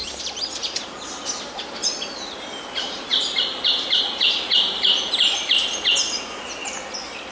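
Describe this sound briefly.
Birds calling in a rainforest ambience, with chirps and whistled swooping calls.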